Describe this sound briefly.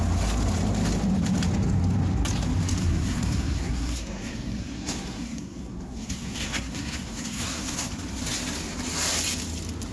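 Large, dry zucchini leaves diseased with powdery mildew being torn and snapped off the plants by hand: rustling and crumpling foliage with many scattered sharp snaps.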